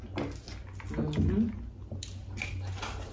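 Chewing and wet mouth noises from people eating pizza, with small clicks throughout and a short hum-like vocal sound about one and a half seconds in, over a low steady hum.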